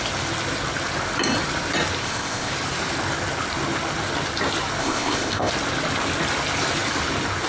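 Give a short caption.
Deer meat curry simmering and sizzling in an aluminium pot on a gas burner, with a steady bubbling hiss that grows louder while the lid is off and the curry is stirred. It is broken by a few sharp metal clinks of the lid and spoon against the pot.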